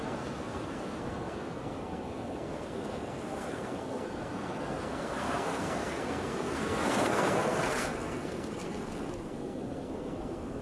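Sea waves washing and wind on the microphone, a steady rush of noise that swells louder for a couple of seconds past the middle and then drops back suddenly.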